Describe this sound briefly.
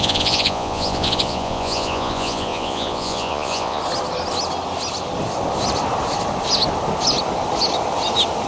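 Birds chirping outdoors.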